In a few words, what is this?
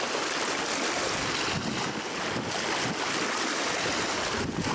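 wind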